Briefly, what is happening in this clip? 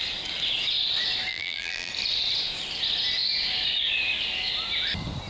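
Dawn chorus of several songbirds.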